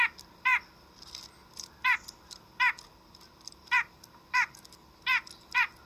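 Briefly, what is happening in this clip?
White-breasted nuthatch giving about ten short nasal 'yank' calls, spaced irregularly.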